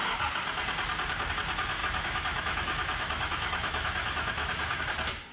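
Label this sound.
car engine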